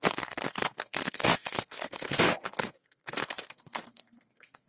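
Foil wrapper of a trading card pack being torn open and crinkled in the hands, a run of loud crackles that dies away about three and a half seconds in.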